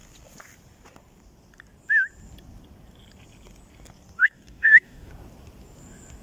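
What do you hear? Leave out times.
A person whistling to call a dog.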